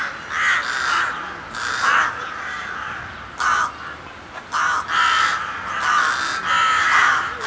Poznan, Jana III Sobieskiego housing estate - crows occupying tall trees
a flock of crows occupying a few tall trees. having their croaking conversations, flying around, jumping from branch to branch. their voices intensify like a wind. one minute they sit quietly, the other it morphs into blizzard of screams just turn into sparse beak snaps a second later.
Poznan, Poland, 1 March 2014, ~12:00